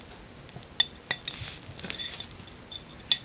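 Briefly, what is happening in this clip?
A metal spoon clinking against the inside of a glass honey jar while honey is scooped out.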